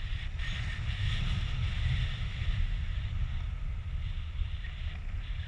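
Steady wind noise on an action camera's microphone from the airflow of a tandem paraglider in flight: a low rumble with a hiss above it.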